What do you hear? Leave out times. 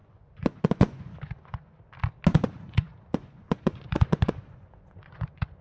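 Aerial fireworks shells launching and bursting in a professional display.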